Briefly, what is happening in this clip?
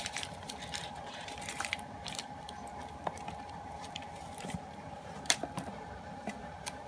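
Handling of a CD album and its packaging: photobook pages turned, plastic wrap rustled and card stock shifted, giving scattered light clicks, scrapes and rustles. A faint steady tone runs underneath.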